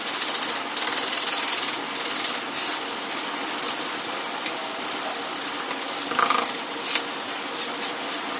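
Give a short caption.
A hand trowel scraping and pushing wet concrete in gritty rubbing strokes, many short and irregular.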